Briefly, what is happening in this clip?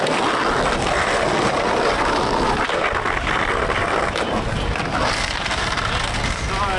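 Skateboard wheels rolling loudly over concrete, with the trucks grinding along a concrete curb in slappy curb grinds, and several sharp clacks of the board hitting the ground.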